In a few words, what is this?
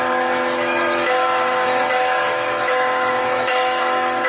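church bell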